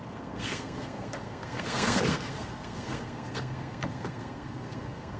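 Low handling noise with one brief scraping rustle about one and a half seconds in.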